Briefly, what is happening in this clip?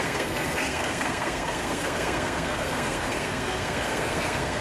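Double-stack intermodal container cars of a long freight train rolling past. The steel wheels on the rails make a steady, unbroken rumble and clickety-clack, with faint short squeaks here and there.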